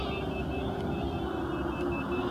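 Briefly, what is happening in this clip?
Small FPV quadcopter's motors whining.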